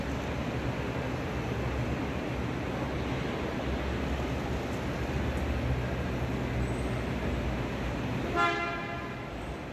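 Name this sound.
car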